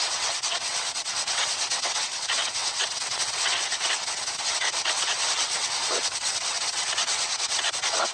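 Spirit box radio scanner sweeping through stations: a steady hiss of static, rapidly chopped as it scans, with a couple of faint brief tones breaking through.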